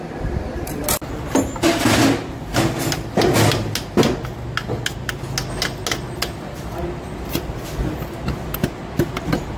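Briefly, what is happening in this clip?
A piston being tapped down through a steel ring-compressor sleeve into a cylinder bore of a Hyundai Creta diesel engine block with a wooden handle.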